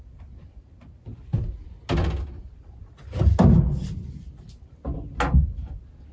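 A few wooden knocks and thunks, with a short scrape, as a spirit level and boards are handled against wooden nesting boxes. The loudest thunk comes about three seconds in.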